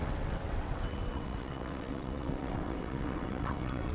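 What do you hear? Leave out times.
Wind rushing over the microphone and tyre noise from a road bicycle riding along asphalt, a steady low rumble.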